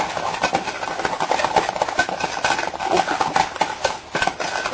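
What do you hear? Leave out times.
Egg yolks and sugar being beaten by hand in a glass bowl: a metal utensil clicking and scraping rapidly and steadily against the glass, whipping the mixture until it turns foamy.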